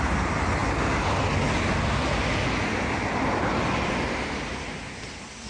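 A car driving past on the road, its noise loudest in the first couple of seconds and fading away, with a single sharp click near the end.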